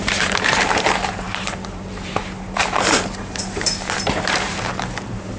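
Paper and book pages rustling as they are handled, with a few light clicks and knocks, the loudest swish about two and a half seconds in, over a steady low hum.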